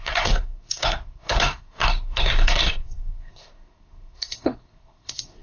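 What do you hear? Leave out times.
Typing on a computer keyboard.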